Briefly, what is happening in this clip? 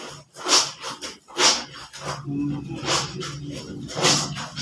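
Clothes being scrubbed by hand in a plastic basin of soapy water.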